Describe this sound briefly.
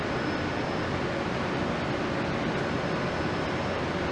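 Steady factory-floor noise from an engine assembly line: a continuous even hiss and hum with a few faint steady tones, without distinct knocks or tool bursts.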